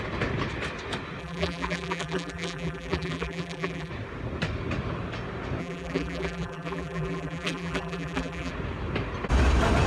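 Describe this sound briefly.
Class 101 diesel multiple unit running along the line, its wheels clicking over rail joints. After a cut, the running noise is louder and its two-tone horn sounds.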